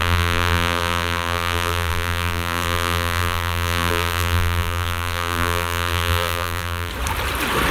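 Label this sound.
ocean waves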